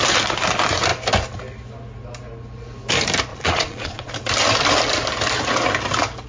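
Plastic bag of sliced almonds crinkling and rustling as it is handled and shaken, in three bouts, the last and longest near the end.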